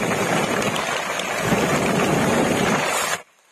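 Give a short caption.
Heavy rain pouring onto rice plants.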